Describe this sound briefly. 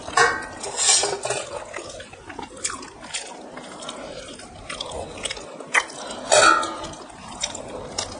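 Eating by hand from steel plates: chewing and mouth sounds, fingers working rice against the plates, and scattered small clicks.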